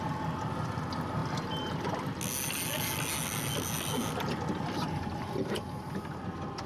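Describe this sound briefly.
Steady noise of a boat at sea, its engine running under the sound of wind and water.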